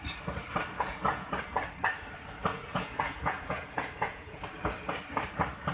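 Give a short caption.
Passenger coaches of the Millat Express passing close by at speed, their wheels clattering over the rail joints in a fast, continuous clickety-clack over a steady rushing noise.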